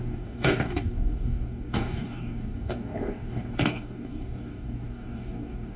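Four short sharp clicks and knocks from handling a glazing bowl and a baking tray on an oven rack, the loudest about half a second in, over a faint steady hum.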